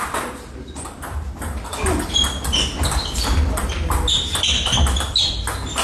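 Table tennis rally: the celluloid ball clicks and pings off rubber bats and the table in quick, uneven hits, with more hits from neighbouring tables. Shoes shuffle and stamp on the wooden floor as a player lunges.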